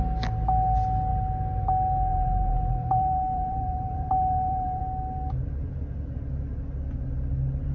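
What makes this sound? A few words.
car engine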